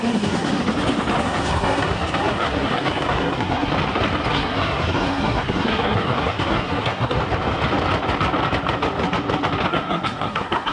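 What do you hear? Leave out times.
SR Schools Class three-cylinder 4-4-0 steam locomotive No. 30925 'Cheltenham' approaches under steam.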